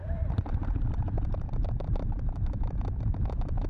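Handling noise picked up by a Synco Mic-D30 shotgun microphone in its shock mount on a hand-held camera as the camera is moved about: a steady low rumble with many small knocks and clicks. It is the vibration that still gets through the shock mount, as heard in a shock-mount test.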